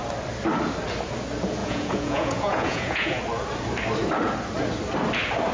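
A pool cue striking the cue ball sharply about half a second in, a firm shot played with extra pace, with the balls knocking together afterwards, over background voices in the room.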